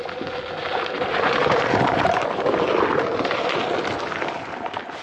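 Onewheel electric board rolling over gravel and dirt, its tyre crunching and crackling as it rides past and away. It builds to its loudest about one and a half seconds in, then fades out.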